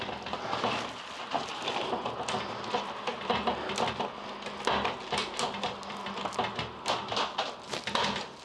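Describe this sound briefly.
Plastic dust-barrier sheeting crinkling and a corrugated ducting hose rustling as they are handled, with irregular clicks and knocks while the hose is pushed onto and screwed to an air-filter unit.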